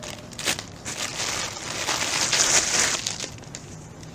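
Clear plastic bag crinkling as a pair of leather motorcycle gloves is pulled out of it: a short rustle, then a longer, louder stretch of crinkling that dies away near the end.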